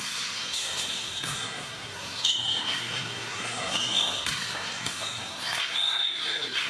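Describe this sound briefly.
Volleyball rally on an indoor sport court: sneakers squeaking sharply on the floor again and again, a few sharp smacks of the ball being hit, and players calling out, all with the echo of a large hall.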